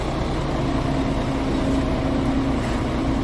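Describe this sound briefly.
Scania R tractor unit's diesel engine idling steadily, with a single sharp click late on.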